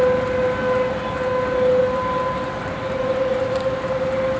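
Outdoor tornado warning siren sounding one steady tone, its loudness swelling and fading slightly, over a steady background rush.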